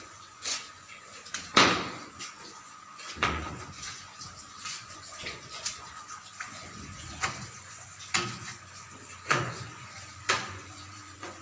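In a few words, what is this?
footsteps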